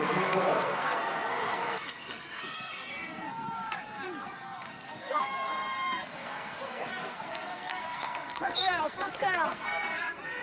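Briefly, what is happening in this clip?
Football game crowd and sideline voices: many people cheering and shouting together.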